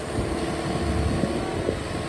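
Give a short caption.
Yanmar ViO mini excavator's diesel engine running under hydraulic load with a steady whine as the boom lifts and swings a bucket of soil.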